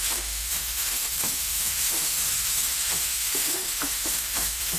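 Fried rice sizzling in a wok as a wooden spatula stirs and scrapes through it, with irregular knocks and scrapes of the spatula against the pan over a steady hiss.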